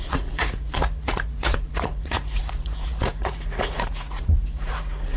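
Tarot deck shuffled by hand: a fast, irregular run of card clicks that thins out about two seconds in. Near the end a card is drawn and laid on the cloth-covered table with a soft thump.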